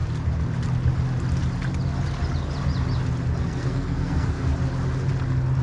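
Steady low motor hum over a rumbling outdoor background, with a few faint short chirps about halfway through.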